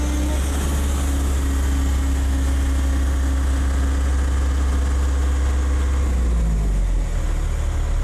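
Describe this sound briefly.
Diesel engine of a Volvo EC140BLC crawler excavator running steadily, heard close to the machine.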